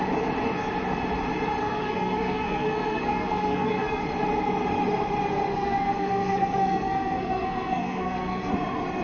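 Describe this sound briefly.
Dhaka Metro Rail train running, heard from inside the carriage.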